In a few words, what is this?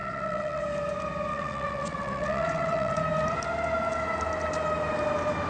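siren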